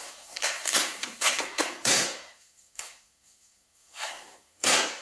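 Disposable rubber gloves being pulled onto the hands: a run of short snaps and rustles, the sharpest about two seconds in and again near the end, with a pause of about two seconds between.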